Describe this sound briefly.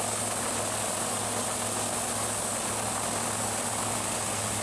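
Chain flail delimber-debarker running under load: a steady loud engine drone with the spinning flail chains thrashing trees as they are pulled through.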